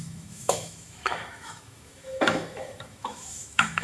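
A handful of soft, irregular clicks: buttons being pressed on a bench function generator's keypad to key in a new output frequency.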